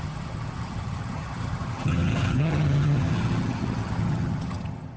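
2007 Porsche Cayman S flat-six through an AWE Tuning stainless catback exhaust, running steadily at first. About two seconds in it gets suddenly louder as the engine accelerates, its pitch climbing quickly. The note then falls away and fades, cutting off just before the end.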